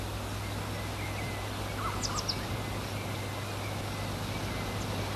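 Steady outdoor hiss over a faint low hum, with a few short, high bird chirps; the clearest is a quick group of three about two seconds in.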